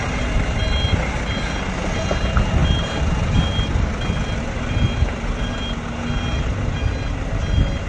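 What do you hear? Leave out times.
Vehicle reversing alarms beeping steadily over the rumble of heavy diesel machinery: a hydraulic excavator and dump trucks working. A higher-pitched beeper sounds through the first two-thirds.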